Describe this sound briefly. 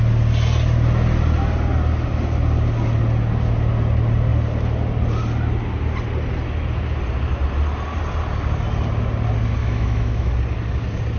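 Steady low rumble of a vehicle engine.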